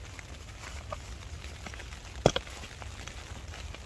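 Nylon rustling as hands handle an inflated air sleeping mat and its small stuff sack, with scattered small clicks and one sharp click about two and a half seconds in.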